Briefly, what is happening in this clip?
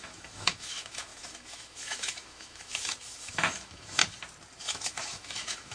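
Scored cardstock being folded along its score lines and creased with a bone folder: irregular short paper rustles and scrapes.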